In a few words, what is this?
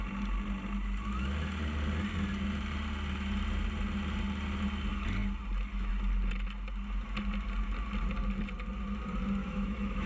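motorcycle engine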